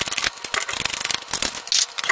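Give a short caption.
Nylon zip ties being threaded through rubber leaf-spring pads: irregular clicking of the ties ratcheting through their locks.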